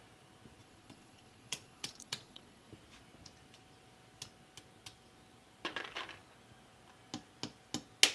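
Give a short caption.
Claw hammer tapping pecans in the shell to crack them open: faint, irregular sharp taps and cracks, some in quick pairs.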